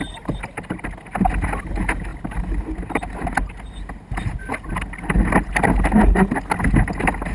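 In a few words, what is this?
boat hull water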